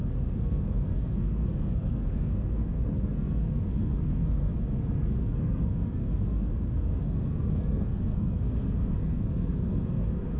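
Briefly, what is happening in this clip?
Airbus A320 cabin noise heard from a window seat behind the wing: a steady rumble of engines and airflow on final approach.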